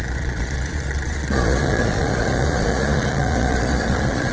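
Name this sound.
tractor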